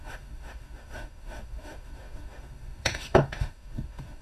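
Pencil sketching on paper: quick short strokes at about four a second, then a few louder knocks about three seconds in.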